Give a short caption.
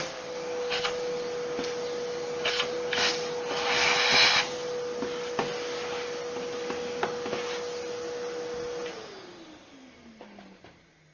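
Workshop vacuum cleaner running with a steady motor whine, its hose nozzle sucking leftover coffee grounds out of the bean hopper and grinder area of a Philips LatteGo espresso machine.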